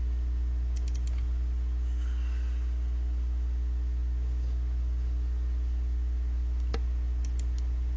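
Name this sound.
computer mouse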